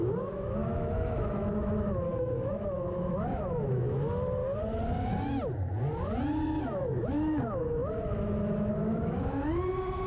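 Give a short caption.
Racing quadcopter's brushless motors and propellers whining, the pitch sliding up and down quickly with the throttle as it swoops and banks, heard from the onboard camera.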